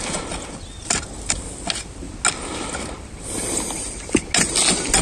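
Hand hoe blade scraping and knocking into the soil as it pulls earth over a planting hole: short, sharp scrapes and knocks at uneven intervals, with two close together near the end.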